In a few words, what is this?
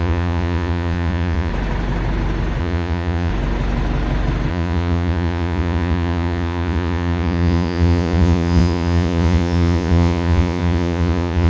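crane engine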